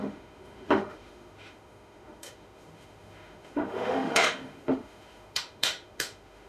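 A china bowl set down on a wooden table with two loud knocks, then a brief rustling scrape of handling and a few light, sharp taps near the end.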